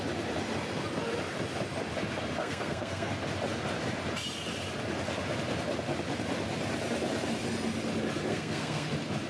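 Steel-wheeled coal hopper cars of a freight train rolling past at close range: a continuous rumble, with wheels clicking steadily over the rail joints.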